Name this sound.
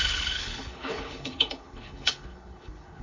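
cordless drill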